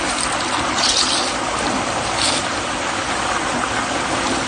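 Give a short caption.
Steady rush of flowing canal water.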